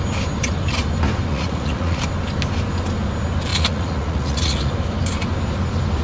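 Low, steady engine idle heard muffled from inside a car, with scattered light clicks and rattles about five times.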